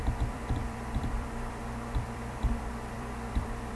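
Irregular soft low thumps, about nine, some with faint clicks, from a computer mouse being clicked and moved on a desk near the microphone. A steady electrical hum runs under them.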